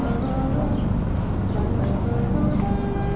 Berlin: Vermessungspunkt Friedelstraße / Maybachufer - Klangvermessung Kreuzkölln ::: 18.07.2011 ::: 18:19